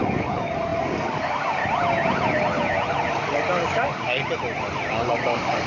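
Several vehicle sirens sounding together, their fast up-and-down yelps overlapping, while one slower siren wail glides steadily down in pitch.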